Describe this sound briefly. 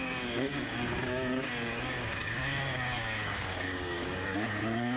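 Two-stroke motocross bike engine revving hard and dropping back again and again while being ridden around a dirt track.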